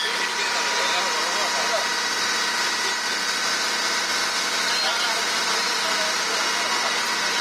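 Boat engine running at a steady drone, heard from aboard a boat under way, with people talking over it.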